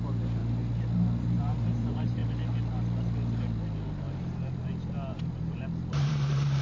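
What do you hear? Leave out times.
Boat engine running with a steady low hum, its pitch stepping abruptly to new levels several times.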